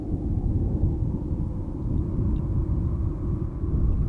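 Steady low rumble of outdoor wind buffeting the microphone.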